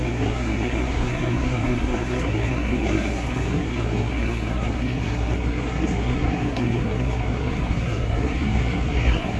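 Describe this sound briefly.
Hong Kong MTR Island Line M-Train, heard from inside a car as it pulls out of a station into the tunnel.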